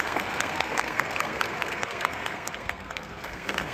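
Large stadium crowd applauding, thousands of hands clapping at once, easing slightly about three seconds in.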